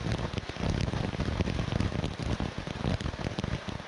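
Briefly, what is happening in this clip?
Brothers Fireworks 'Be All and End All' ground fountain spraying sparks: a steady rushing hiss with dense crackle.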